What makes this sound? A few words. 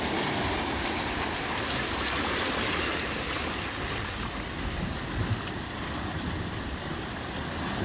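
ocean waves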